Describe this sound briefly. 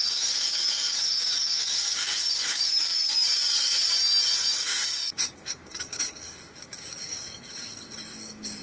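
Electric angle grinder cutting through a steel bar held in a bench vise.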